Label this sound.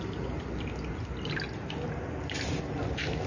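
splashing water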